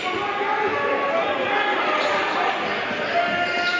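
Live game sound in a gym: a basketball being dribbled on the hardwood, short sneaker squeaks, and voices of players and spectators, all echoing in the hall.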